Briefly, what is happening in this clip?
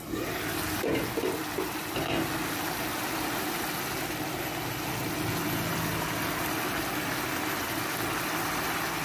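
Chicken pieces simmering in soy sauce in a nonstick pan, a steady bubbling hiss.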